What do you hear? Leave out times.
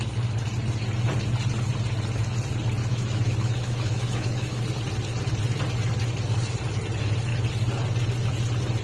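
Pork adobo bubbling and sizzling steadily in a pan as it simmers in its sauce and its own rendered pork fat, over a steady low hum.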